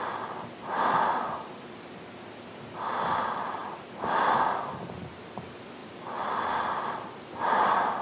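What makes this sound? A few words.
breathing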